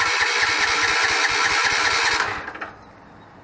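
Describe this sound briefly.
A few light clicks.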